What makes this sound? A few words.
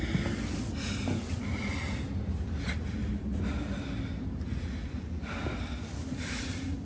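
breathing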